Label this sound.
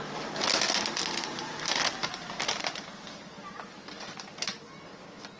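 chip bag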